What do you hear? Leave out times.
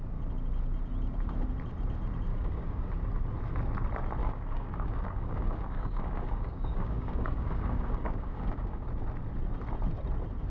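Car driving along, its engine and road noise a steady low rumble, with wind buffeting the microphone.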